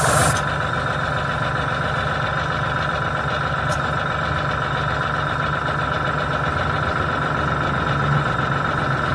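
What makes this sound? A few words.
airbrush compressor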